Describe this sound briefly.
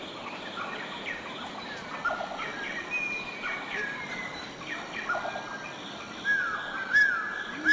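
Birds chirping and calling.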